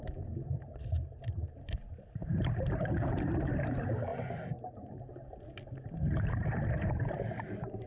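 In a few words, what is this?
water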